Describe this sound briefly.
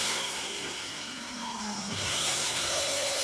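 Electric balloon pump running in several bursts to inflate a large latex balloon, its motor pitch sagging and recovering as it works.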